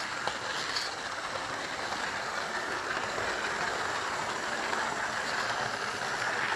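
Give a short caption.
Model train running on its track, heard from a camera riding on the hauled wagon: a steady whirring of small electric motors and wheels rolling on the rails, with a few faint clicks over the rail joints.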